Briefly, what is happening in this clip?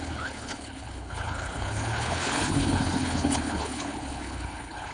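Massey Ferguson 246 Dynatrack tractor's diesel engine running under load while it pulls a cultivator through the soil.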